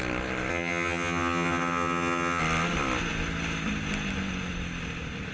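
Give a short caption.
Kawasaki dirt bike engine, heard from the rider's seat, revving as it is ridden, its pitch climbing and dropping back again and again with throttle and gear changes.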